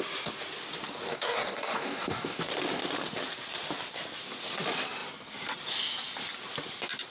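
A cloth rustling as it is smoothed over a carpet, with scattered light clinks and knocks of a tray of tea glasses and plates being set down on it, including a quick cluster of clinks near the end.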